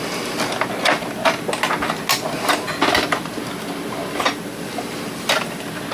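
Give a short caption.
Irregular clicks, taps and light rattles of small metal and plastic parts and a screwdriver being handled inside a Kodak Carousel 760H slide projector during disassembly.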